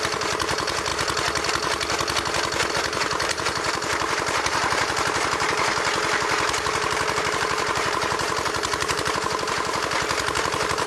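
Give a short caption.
Small diesel engine running steadily, belt-driving a flywheel chaff cutter that chops green fodder as it is fed in.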